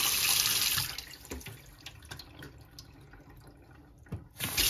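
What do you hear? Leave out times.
Kitchen mixer tap running into a plastic cup and a stainless steel sink, a steady rush of water.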